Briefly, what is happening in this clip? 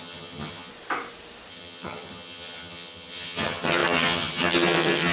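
Household items being handled and put away in a shed: a few light knocks.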